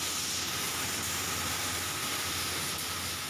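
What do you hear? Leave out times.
Compressed-air paint spray gun hissing steadily as it sprays paint, over a low hum.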